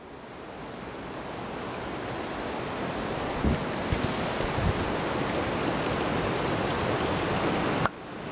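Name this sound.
fountain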